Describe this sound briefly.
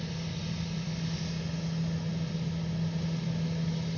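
Airbus A320 jet engines at taxi power.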